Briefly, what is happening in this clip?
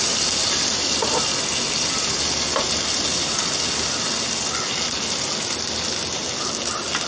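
T-bone steak sizzling on the hot ridged plate of an electric contact grill, a steady hiss that slowly fades, with a few sharp clicks.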